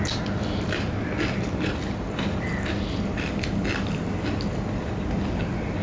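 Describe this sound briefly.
Fingers mashing and mixing rice with egg-and-onion fry on a stainless steel plate: soft wet squishing, with scattered sharp clicks of fingers on the metal.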